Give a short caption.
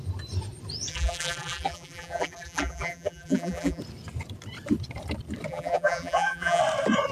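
A few sharp wooden knocks as a mesh fish trap is handled in a wooden boat.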